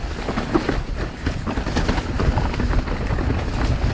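Mountain bike riding down a muddy, rooty trail: a steady low rumble of tyres and wind, with many quick clicks and rattles from the bike jolting over rough ground.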